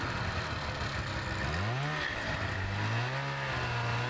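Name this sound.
go kart engine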